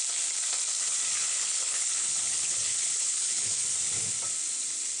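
Garlic and ginger frying in hot oil in a pot, sizzling with a steady hiss as they are stirred with a wooden spoon.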